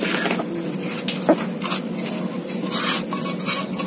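Scratchy scraping and rubbing of a steel bowl and fingers as ground fennel-and-sugar powder is emptied onto wheat flour in a steel plate, with a light knock about one and a half seconds in.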